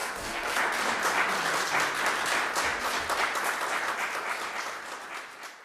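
Audience applauding after a solo piano piece, fading out near the end.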